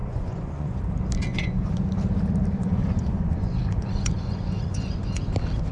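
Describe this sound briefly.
Steady low outdoor rumble with a few light clicks and ticks from a fishing reel and rod being handled as the baited line is let down.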